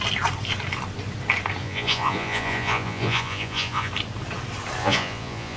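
Wet chewing and mouth sounds of someone eating king crab meat dipped in butter sauce: irregular moist clicks, smacks and squelches.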